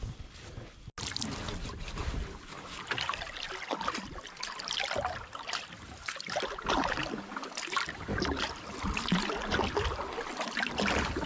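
Canoe paddling on a lake: paddle strokes splashing and water lapping against the hull, with wind on the microphone. It starts suddenly about a second in, with irregular louder splashes.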